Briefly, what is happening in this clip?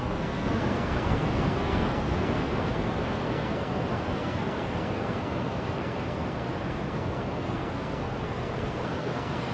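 Ocean surf.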